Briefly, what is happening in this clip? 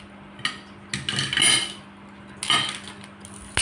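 Steamed crab shell being cracked and picked apart by hand over a ceramic bowl, with shell and metal utensils clicking and clinking against the dish in irregular snaps.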